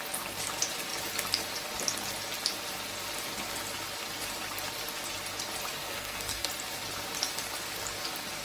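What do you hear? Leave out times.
Breadfruit slices deep-frying in oil in a stainless steel pot: a steady sizzle with many small crackles and pops.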